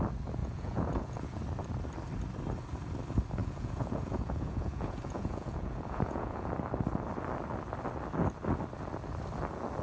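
Wind buffeting the microphone on a moving motorbike, with the bike's engine running underneath and frequent knocks as it jolts over a rough dirt and concrete track.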